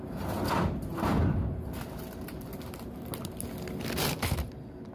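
Handling noises while a snack vending machine is restocked: a few short, sharp knocks and clatters with light rustling of packaging, two about a second in and two more around four seconds in.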